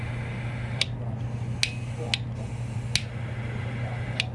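Butane torch lighter's piezo igniter clicking six times at uneven intervals as it is fired again and again, checking that it sparks consistently onto the jet head.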